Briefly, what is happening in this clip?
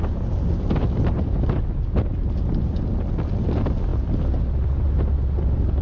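Wind buffeting a camera mounted low by an off-road truck's wheel, over the steady rumble of a mud-terrain tyre rolling on a rocky dirt trail, with frequent short knocks of gravel and bumps.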